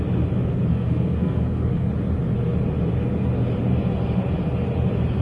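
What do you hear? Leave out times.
Steady low rumble of heavy engines running, heard from inside a vehicle's cab, as an excavator loads a haul truck.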